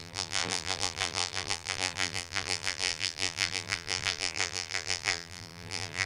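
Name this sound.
hand saw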